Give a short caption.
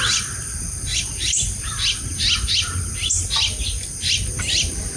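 Wild songbirds chirping and calling in many short, quick, overlapping notes, with a steady high-pitched background tone.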